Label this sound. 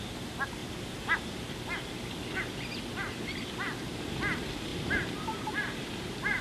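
bird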